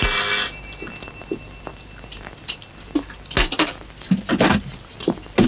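Doorbell ringing, cutting off within the first second; then a few sharp clinks of spoons and dishes on a metal serving tray, three of them louder in the second half.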